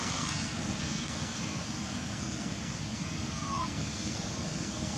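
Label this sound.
background noise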